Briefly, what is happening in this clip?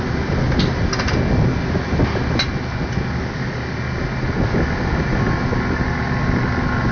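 Workover rig machinery running loudly and steadily.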